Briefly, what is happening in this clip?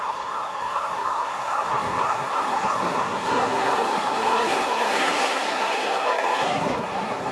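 Freight train approaching behind its locomotive, a steady whine with wheel clatter on the rails, growing louder as it nears. Wind gusts buffet the microphone.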